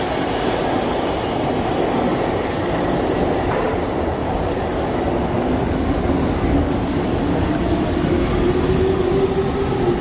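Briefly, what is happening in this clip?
JR 185 series electric train pulling out along a platform, its MT54 traction motors humming while the wheels clack over the rail joints, with the station's hard walls adding echo.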